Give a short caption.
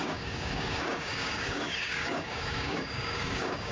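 Narrow-gauge K-36 2-8-2 steam locomotive No. 483 working hard as it pulls away with its train.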